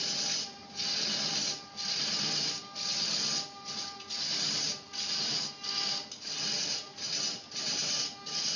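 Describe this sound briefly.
Hand-held turning chisel cutting a large block of wood spinning on a lathe.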